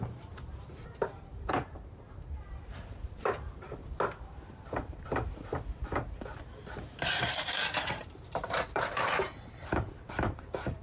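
Kitchen knife cutting pears on a wooden cutting board: irregular sharp knocks of the blade meeting the board, with a stretch of rustling noise about seven and a half seconds in.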